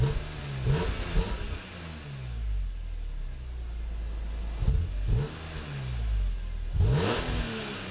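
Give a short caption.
BMW E46 M3's S54 straight-six heard from behind its quad exhaust tips, revved in a series of quick throttle blips and a few longer revs that climb and fall back.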